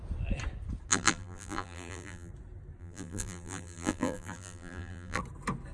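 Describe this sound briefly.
Scattered clicks, taps and knocks of a gloved hand and tools working among metal and plastic parts in a car's engine bay, over a low rumble.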